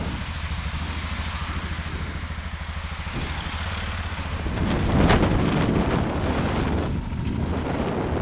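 Wind buffeting the microphone of a camera riding along on a bicycle, over a steady low rumble and fine rattling from the ride; it grows louder about four and a half seconds in.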